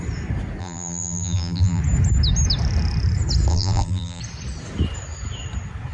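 Wild birds singing: many short, high, thin chirps and whistles, busiest in the middle, over a low steady rumble.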